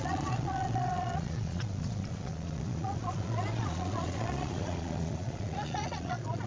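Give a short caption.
A steady low drone of a running motor, with people's voices talking in the background.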